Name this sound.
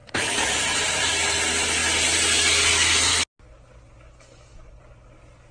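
food processor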